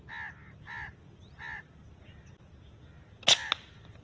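A bird calls four times in quick succession. About three seconds in, a scoped M22 rifle fires with a single sharp crack, followed a moment later by a second, fainter crack.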